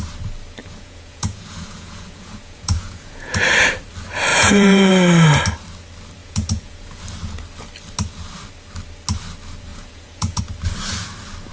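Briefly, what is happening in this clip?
Scattered light clicks of a computer mouse and keyboard.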